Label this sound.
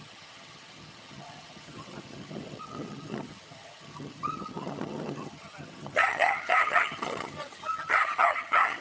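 dog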